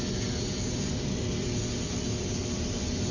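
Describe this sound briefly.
Craftsman wood lathe running with a steady motor hum while a wooden handle blank is turned.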